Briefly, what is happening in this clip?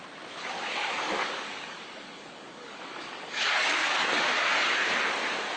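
Ocean waves breaking on a beach and washing up the sand in repeated surges.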